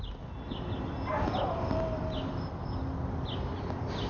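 Crickets chirping, short high chirps repeating. A louder steady rushing noise swells in under them soon after the start, with one brief falling whine in its middle.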